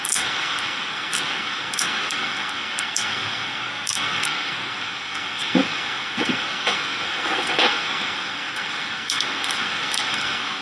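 Scattered small crackles and clicks of aluminium foil being crimped and pressed around fingertips, over a steady low hiss, with a sharper knock about seven and a half seconds in.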